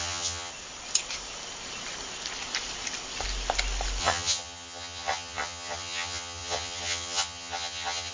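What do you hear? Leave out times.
Long wooden chopsticks mixing sliced raw pork in a small metal pot.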